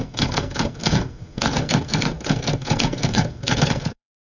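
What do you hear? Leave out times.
Typewriter typing.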